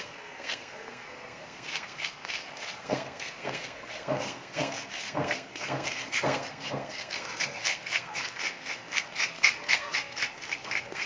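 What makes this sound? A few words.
spoon scraping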